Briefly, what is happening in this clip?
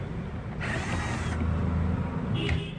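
Sharp clicks and snaps of plastic trim clips letting go as the Tata Tiago front door's armrest and window-switch trim is pried off, about four of them, over steady outdoor traffic rumble.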